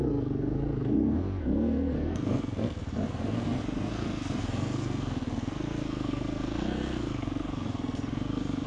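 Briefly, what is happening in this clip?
Enduro dirt bike engine running close by, heard from on the bike, revving up and down as it is ridden over a rough trail.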